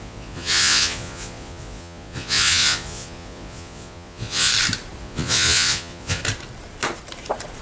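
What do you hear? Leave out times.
Cardstock being handled on a work mat as it is stuck into a card.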